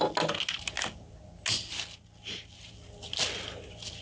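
Metal clicks and clacks of a .22 rifle being reloaded: a quick run of small clicks in the first second, then single sharper clacks about a second and a half apart.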